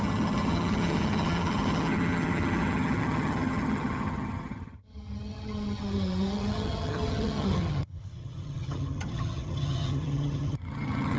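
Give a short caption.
Petrol chainsaws running at high revs, rising and falling with the throttle, as they mill dawn redwood: the saw in an Alaskan mill ripping a log and a chainsaw ripping a slab, alternating with the engine of a portable bandsaw mill running steadily as it cuts boards.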